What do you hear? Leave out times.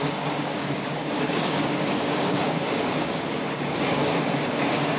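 Steady roar of jet engines running on an aircraft carrier's flight deck, with a thin high whine over it.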